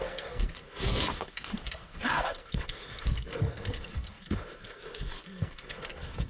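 Irregular footsteps and scuffs of boots over rocky ground, with two louder breathy bursts about a second and two seconds in.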